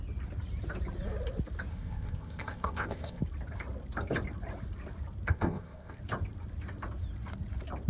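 Light water lapping against the side of a small metal boat, under a low steady wind rumble on the microphone, with scattered small knocks and clicks.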